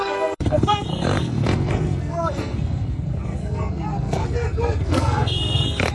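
Motorcycle engines running close by under loud crowd shouting and yelling. Before this, an abrupt cut about half a second in ends a stretch of held tones and voices.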